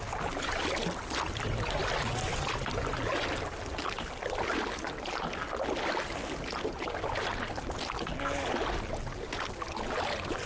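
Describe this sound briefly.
Oars of a rowed river sampan dipping and splashing, with water lapping at the hull in irregular small splashes and knocks.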